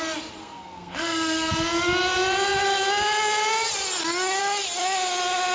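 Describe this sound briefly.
Nitro Kyosho DRX RC rally car's small two-stroke glow engine, revving up and dropping back again and again as the car is driven around on tarmac. It has a high, buzzing note.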